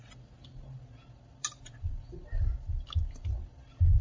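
A large plastic spoon stirring a thick, creamy fruit salad in a plastic mixing bowl: wet stirring with sharp clicks of the spoon against the bowl, and a series of low thumps in the second half, the loudest near the end.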